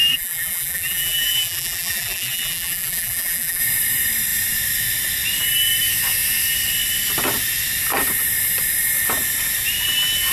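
Steady high insect drone of the tropical forest, with a short high call repeating every second or two. A few light knocks from the bamboo frame being handled, the sharpest about seven and eight seconds in.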